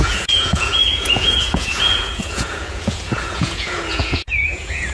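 Footsteps on the planks of a wooden footbridge, a few soft thuds about a second apart, with a bird singing short high notes over a quiet outdoor background. About two-thirds through, the sound breaks off abruptly, and a single high bird call follows.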